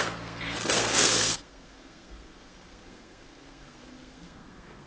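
Boots crunching on a loose pebble and gravel lakeshore, several quick footsteps in the first second and a half. Then the sound cuts abruptly to a quiet, steady outdoor background.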